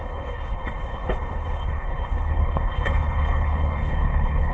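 Low steady background rumble with a few faint, light clicks, the clearest about two and a half seconds in.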